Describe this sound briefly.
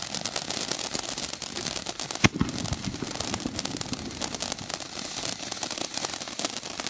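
Dominator DM212F5 'Xmas in July' ground fireworks fountain spraying sparks: a continuous hissing rush full of fast crackling, with a few sharper pops scattered through.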